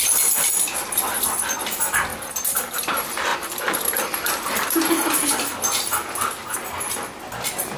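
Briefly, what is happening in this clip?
Three Labrador retrievers in a tug-of-war over a toy, growling and whining amid scuffling. The growls are play, not a serious guarding warning.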